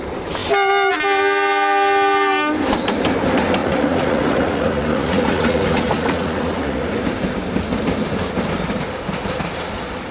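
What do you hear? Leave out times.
Romanian 060-DA (LDE2100) diesel-electric locomotive running steadily as it approaches.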